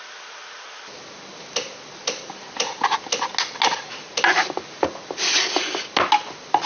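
Hands handling a plastic squid jig under a UV lamp: a string of quick clicks, taps and short rustling scrapes that grows busier, the loudest clatter near the end.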